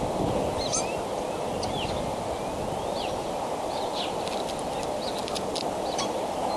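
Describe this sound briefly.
Outdoor birdsong ambience: many short, high chirps and whistles from birds, over a steady rushing background, with a few sharp clicks.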